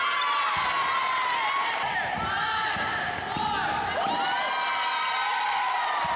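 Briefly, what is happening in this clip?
Live basketball game sounds echoing in a large hall: the ball bouncing on the court amid players' voices calling out.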